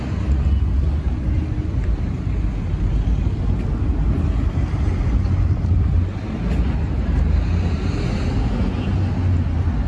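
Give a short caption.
Steady low rumble of outdoor street noise, heaviest in the bass.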